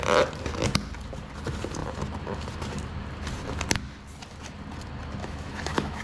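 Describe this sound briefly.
Packaging being handled and opened by hand: scattered clicks, knocks and rustles over a steady low rumble.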